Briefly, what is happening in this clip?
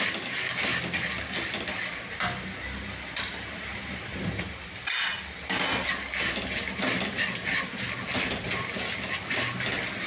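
Wooden spatula stirring and scraping a mix of fried shallots, garlic and dried turkey berries around a non-stick kadai. A few sharp knocks of the spatula against the pan stand out.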